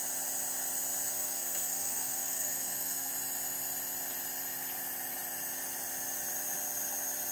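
Omron compressor nebulizer running with a steady hum and hiss while it turns saline and albuterol solution into mist for an infant's face mask.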